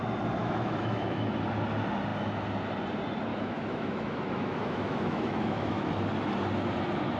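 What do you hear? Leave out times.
Highway traffic: heavy trucks and buses passing on the road, their engines and tyres swelling louder as each goes by, with horns sounding at times.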